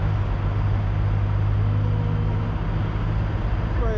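Semi-truck diesel engine idling with a steady low hum, under an even rushing noise.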